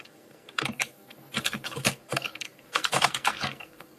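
Computer keyboard typing: a string of quick key clicks in short runs, starting about a second in and stopping just before the end.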